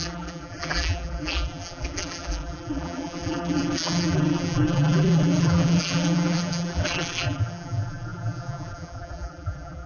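Makeup tools and products being handled: a few sharp little clicks, the loudest about four seconds in, over a low hum that swells in the middle and fades.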